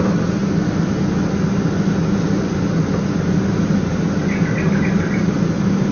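A steady low hum of a running kitchen fan or appliance motor, with a few faint scrapes of a silicone spatula stirring dry flour and cocoa in a ceramic bowl about two-thirds of the way in.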